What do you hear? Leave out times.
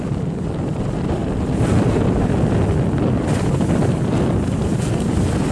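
Wind buffeting the microphone over choppy sea and breaking waves, a steady low rumbling rush.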